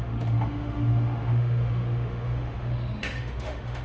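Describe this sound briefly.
Chai poured from a steel saucepan through a metal tea strainer into a mug.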